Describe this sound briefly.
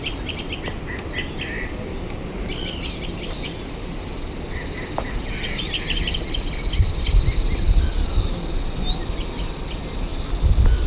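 Insects buzzing steadily in rural hillside surroundings, with short chirping trills repeating over the buzz.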